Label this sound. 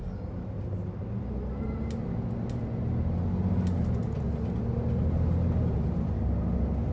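bus engine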